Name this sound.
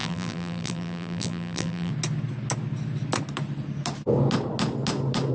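hammer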